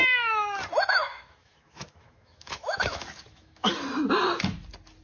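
A domestic cat's drawn-out yowl, falling steadily in pitch over about a second, then a short second cry.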